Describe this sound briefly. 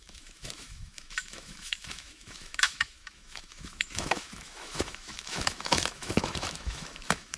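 Hikers' boots crunching and crackling on dry leaves, twigs and loose dirt as they step down a steep bush slope.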